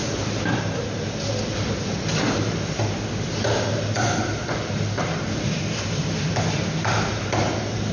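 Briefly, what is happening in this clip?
Cleaver chopping a threadfin into steaks on a wooden chopping block.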